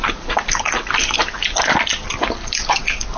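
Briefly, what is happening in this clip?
Close-miked mouth sounds of eating spicy braised intestines: continuous wet chewing and biting with rapid sticky clicks, broken by a few longer slurps as strands are sucked in.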